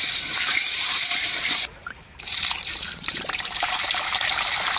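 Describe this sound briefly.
Water poured into an aluminium vessel of whole fish and hands splashing and rubbing the fish as they are washed.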